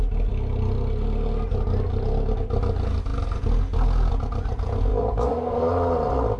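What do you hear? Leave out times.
MG TF's four-cylinder engine and exhaust as the car drives past close by and pulls away, the rumble carrying on as it moves off.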